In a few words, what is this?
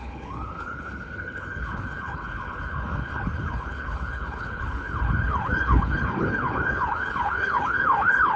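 siren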